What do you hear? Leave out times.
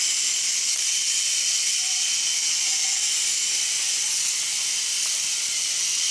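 Motorised K'Nex ball machine running.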